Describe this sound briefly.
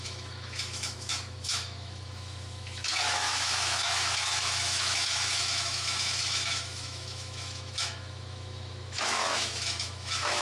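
Vermeer BC200 wood chipper running steadily on its 56 hp Kubota petrol engine.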